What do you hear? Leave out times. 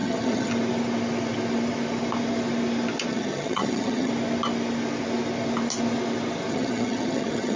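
Cutlery and dishes clinking in scattered light taps on ceramic.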